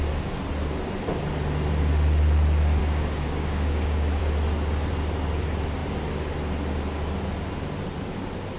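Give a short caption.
Talgo 'Strizh' train rolling through a Talgo gauge changer as its last car passes overhead.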